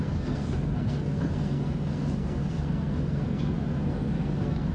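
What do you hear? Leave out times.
Thai diesel railcar express running at speed: a steady engine drone whose pitch slides down and up a few times.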